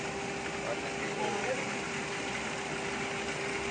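A steady mechanical hum holding one constant tone over an even hiss, with faint voices in the background.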